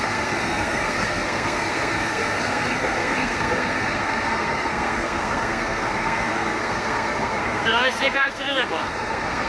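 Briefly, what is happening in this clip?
Claas Lexion 560 combine harvester's engine running steadily, a constant loud machine noise with a low hum that barely changes in pitch or level.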